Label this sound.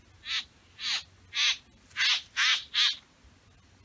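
bowerbird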